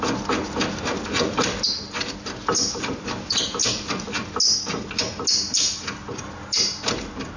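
Irregular sharp metallic clicks and scrapes as a brake caliper carrier bolt is worked into place by hand at the wheel hub. The clicks come roughly every half second to second, loudest in the second half.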